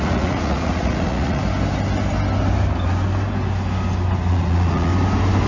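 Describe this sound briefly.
Heavy diesel earthmoving machinery running.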